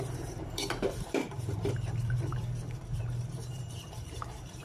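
Steel spoon stirring milk with melted agar (china grass) in a steel saucepan over a low flame, scraping the pot and clinking against its side a few times, loudest about one and a half seconds in. A low steady hum runs underneath.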